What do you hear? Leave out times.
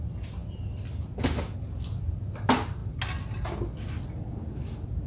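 A few sharp knocks and clunks of objects being handled and set down, over a steady low rumble.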